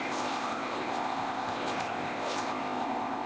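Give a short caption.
HO-scale slot cars running laps on a plastic track: a steady electric motor whine and rattle whose pitch glides up and down as the cars speed up and slow down. The sound starts and stops abruptly.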